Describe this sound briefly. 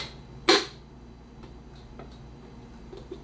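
Hollow plastic knocks and clatters as small plastic bowls are handled and tapped on a plastic high-chair tray.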